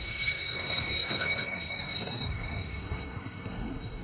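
Small altar bell rung once, marking the consecration at Mass. Its high, clear ring starts sharply and fades away over about three seconds.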